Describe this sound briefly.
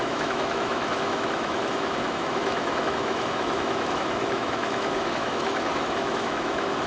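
Steady hum and hiss with a few constant tones and no change throughout. The footage is silent film, so this is running noise from the transfer, not sound from the scene.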